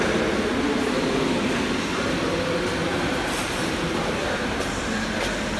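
Steady hum and hiss of a large canteen hall, with faint distant voices and a few light clicks of crockery or utensils in the second half.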